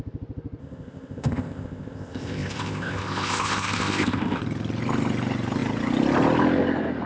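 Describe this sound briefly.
Small off-road vehicle engine running under way, its pitch rising and falling with the throttle, with several brief scraping, brushing noises over it.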